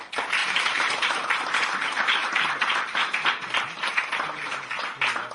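Audience applauding: dense clapping that breaks out all at once and keeps going steadily.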